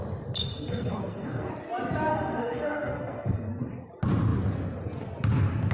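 A basketball bouncing on a hardwood gym floor, with sharp thuds about half a second in and again near the end. Voices of players and spectators echo through the hall.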